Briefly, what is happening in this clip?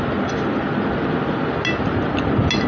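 A steel spoon clinking against a plate as it scoops fried rice and potato chips.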